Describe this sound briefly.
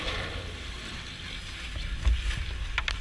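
Skis scraping and hissing over packed snow during a downhill run, with wind rumbling on the microphone.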